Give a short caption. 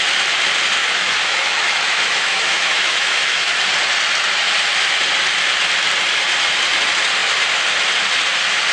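Two battery-powered Plarail toy trains, E5 Hayabusa and E6 Komachi full sets, running together on plastic track: the steady, hissy whir of their small motors and gears and their wheels on the rails.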